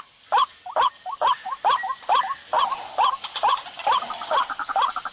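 Repeated calls of the white-breasted waterhen (ruak-ruak), a hoarse rising 'kwak' a little more than twice a second with a sharp click at each, with more calls overlapping between them: a layered bird-lure recording for drawing the bird in.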